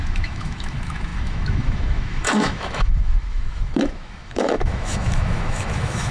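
Water trickling and splashing as crabs are washed for cooking, with three short, louder sounds a little past the middle.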